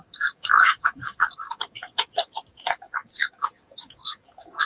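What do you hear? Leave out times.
Close-miked chewing: a person eating with the mouth closed, heard as an uneven run of short clicks and smacks.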